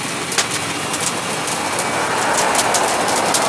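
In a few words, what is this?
hammer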